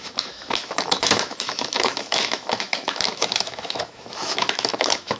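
Clear plastic blister packaging of a headphone set crinkling and clicking as hands pry and flex it open, in dense, irregular crackles and snaps.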